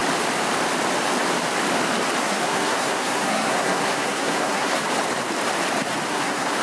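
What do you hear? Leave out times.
Mountain river rushing over rocky cascades and a small waterfall: a steady, even rush of water.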